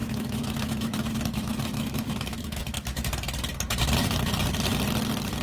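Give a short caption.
Big-block Chevy V8 in a Monte Carlo drag car idling.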